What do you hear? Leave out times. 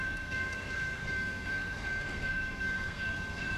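Approaching diesel locomotives, a Union Pacific EMD GP15-1 leading a GMTX EMD GP38-2.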